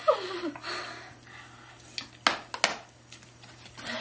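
A pained cry falling in pitch at the start and a short whimper about half a second in, from the burn of very spicy noodles. About two and a half seconds in come two sharp clicks of a fork on a plastic noodle container.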